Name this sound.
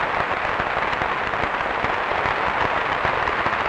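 crowd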